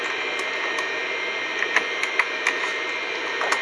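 Computer keyboard keystrokes: about ten sharp clicks in irregular groups as DOS commands are typed and entered. Under them runs the steady hum of the running 286 PC.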